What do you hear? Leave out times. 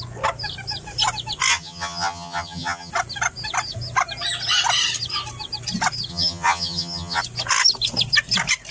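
Serama bantam hen clucking while her two chicks peep over and over in short, high chirps, with light clicks of pecking at a feed dish. The hen is a mother guarding her chicks and is described as a bit aggressive.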